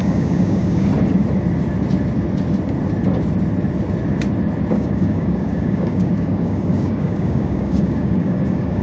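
Steady running noise of a 200-series Shinkansen at speed, heard from inside the passenger car: a constant low rumble from the wheels and running gear, with a faint steady whine and a single light click about halfway through.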